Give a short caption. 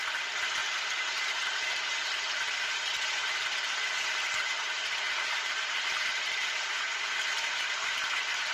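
Flour-battered chicken pieces deep-frying in hot oil in a wide pan, a steady loud sizzle as they fry until golden.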